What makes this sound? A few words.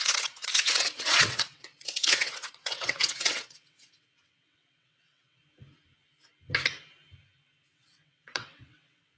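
card pack wrapper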